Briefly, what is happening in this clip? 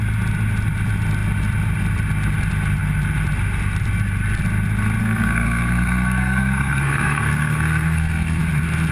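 Motorcycle engine running hard at track speed, its note held steady for most of the time.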